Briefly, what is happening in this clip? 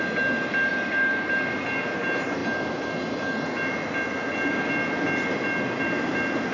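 Freight train of autorack cars rolling steadily past, wheels rumbling and rattling on the rails, with a steady high-pitched squeal held over it.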